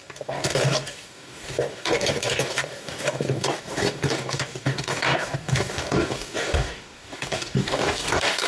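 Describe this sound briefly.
Plastic packaging and a bubble-wrap mailer being handled and crinkled, with many short clicks and knocks as items are set down on a counter and the mailer is cut open with kitchen scissors.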